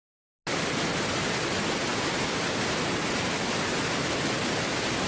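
A loud, even hiss of noise, like static, that switches on abruptly about half a second in and cuts off just as abruptly shortly before the end.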